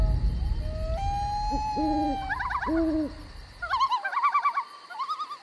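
Night soundscape: a long howl trails off, then an owl hoots twice under a held howling tone, followed by rapid warbling calls. A low rumble underneath cuts off suddenly a little past halfway.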